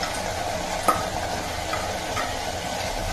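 Vegetables and dal cooking in a steel pot on the stove, a steady low sizzle with a few faint ticks, and a light metal clink about a second in.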